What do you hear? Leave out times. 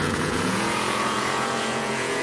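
Two drag cars idling loudly side by side at the starting line.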